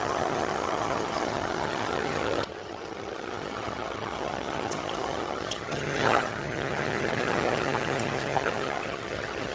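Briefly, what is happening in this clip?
Small mountain creek running over rocks: steady rushing, trickling water.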